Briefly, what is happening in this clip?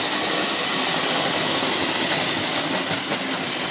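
Hornby OO-gauge model trains running on the layout.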